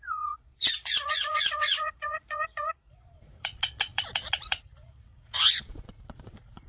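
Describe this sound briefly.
Indian ringneck parakeets squawking and chattering.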